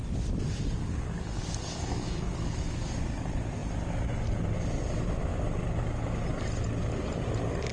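A steady low engine drone runs throughout. Near the end come a few short scrapes and knocks as a hand brushes against the camera.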